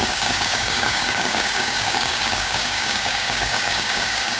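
Breaded sandwich-bread round deep-frying in hot oil in a saucepan, the oil sizzling steadily around it.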